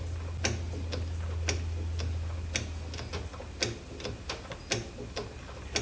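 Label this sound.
oil pump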